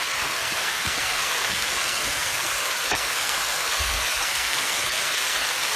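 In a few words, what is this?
waterfall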